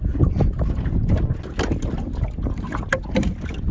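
Wind buffeting the microphone aboard a small boat on open water, with scattered short knocks.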